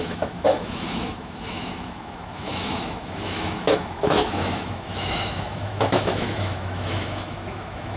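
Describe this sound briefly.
A quiet small room with faint, scattered noises: a few short clicks and brief breathy sniffs or breaths, with light rustling as people and the handheld camera move about.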